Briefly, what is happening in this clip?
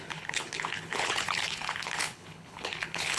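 Crunchy, bubbly slime being pressed and squished by hand.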